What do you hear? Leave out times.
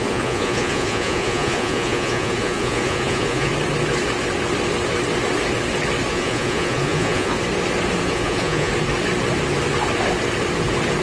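Steady watery wash of a backyard swimming pool, with a faint steady hum underneath.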